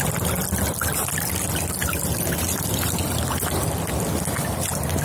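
Irrigation water running along a narrow concrete ditch, a steady trickle with scattered small splashes and drips.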